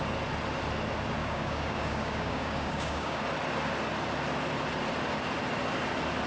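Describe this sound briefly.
Roadtec RX500 cold planer milling asphalt: its diesel engine and cutting drum make a steady, dense mechanical din over a low hum.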